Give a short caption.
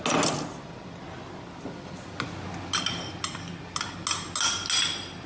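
Food preparation in a stainless steel bowl: scattered knocks, clicks and scrapes of utensils and hands.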